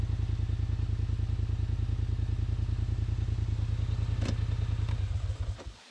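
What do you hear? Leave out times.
Polaris ATV engine running under way on rough ground, its pitch rising and falling with the throttle.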